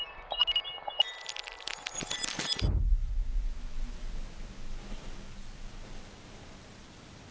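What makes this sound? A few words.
breaking glass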